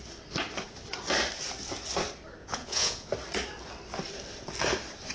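Cardboard shipping box being pulled open by hand, its taped flaps tearing free: a run of sharp cardboard crackles and knocks, the loudest about a second in and again about four and a half seconds in.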